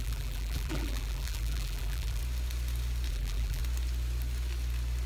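Pancake batter sizzling faintly on a hot griddle, over a steady low hum, with a few faint ticks.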